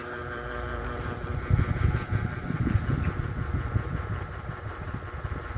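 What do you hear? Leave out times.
A 28-inch Niga mini ceiling fan running at speed, its motor giving a steady hum of several even tones.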